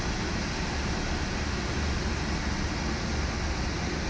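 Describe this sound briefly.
Loud, steady rush and low rumble of air streaming past a glider's cockpit canopy in a fast descent with the spoilers fully out.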